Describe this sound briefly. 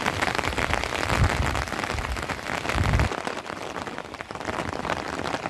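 Steady rain pattering on plastic sheeting and gravel, a dense hiss of countless drops.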